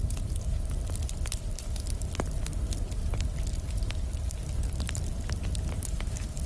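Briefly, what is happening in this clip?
Fire crackling over a steady low rumble of flames, with scattered sharp pops.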